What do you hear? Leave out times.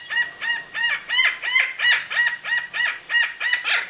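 Large honeyeaters calling loudly.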